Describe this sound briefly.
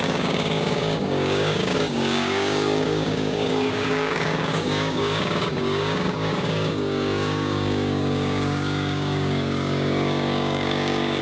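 A car engine held at high revs through a tyre-smoking burnout, running hard with small shifts in pitch.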